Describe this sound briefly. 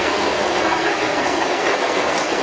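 Freight train cars, mostly tank cars, rolling past close by: a steady loud rumble and clatter of steel wheels on the rails.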